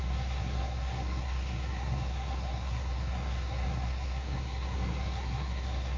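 Steady electric motor hum over an even, airy hiss, unchanging throughout.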